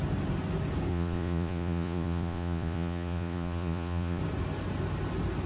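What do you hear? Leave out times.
A spiral dough mixer running.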